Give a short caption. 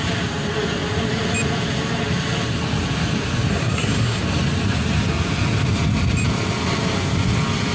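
SJRC F11S Pro 4K quadcopter's propellers humming steadily as the drone descends to land, with a few low rumbles now and then.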